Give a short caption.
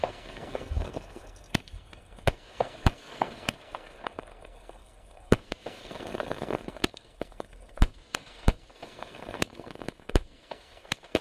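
Aerial fireworks bursting overhead: a long, irregular run of sharp bangs and cracks.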